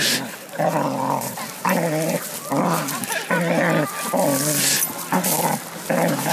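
Two small dogs play-fighting, giving a string of short rough growls about once or twice a second, with scuffling on gravel between them.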